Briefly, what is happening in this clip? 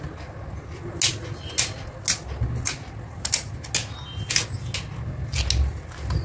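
Broccoli being cut and broken into florets on a bamboo cutting board: irregular sharp clicks and taps, with a few louder knocks now and then.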